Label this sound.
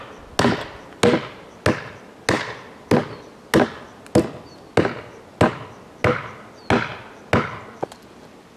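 hatchet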